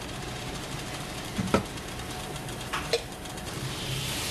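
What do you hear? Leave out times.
Steady low mechanical hum with a few single clicks.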